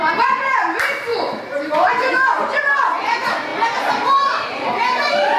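Young footballers' voices shouting and calling out during play, several overlapping across the pitch, with a single sharp knock about a second in.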